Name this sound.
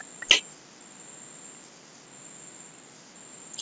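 computer mouse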